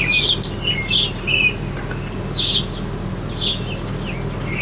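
Small birds chirping faintly, short scattered calls a few times a second, over a low steady background hum.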